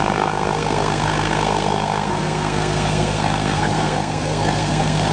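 Cessna 172M Skyhawk's four-cylinder Lycoming piston engine and propeller running steadily at low taxi power as the light plane rolls past.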